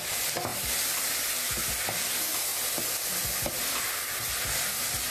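Chopped onions and tomatoes sizzling steadily in hot oil in a stainless steel pot, stirred with a wooden spoon that gives occasional soft knocks against the pot.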